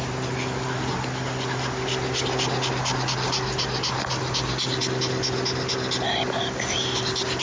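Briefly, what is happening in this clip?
Dogs playing together on grass, panting, with a few small clicks and jingles, over a steady mechanical hum that runs throughout.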